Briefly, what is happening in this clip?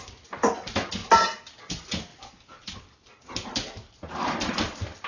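A dog whimpering in short pitched cries, among many sharp clicks and rattling noises.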